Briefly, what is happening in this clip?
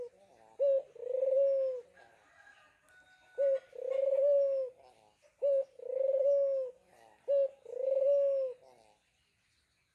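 Barbary dove (puter) cooing over and over.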